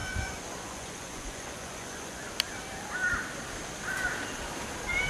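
Indian grey hornbill giving short, high calls four times: a clear held call near the start, two rougher ones in the middle and another near the end. A single sharp click comes about two and a half seconds in.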